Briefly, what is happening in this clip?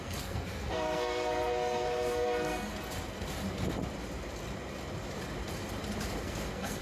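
Container wagons of a freight train rolling past close by, a steady rumble with the clickety-clack and occasional clunks of wheels over rail joints.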